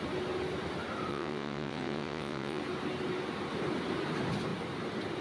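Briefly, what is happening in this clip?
Comber machines running.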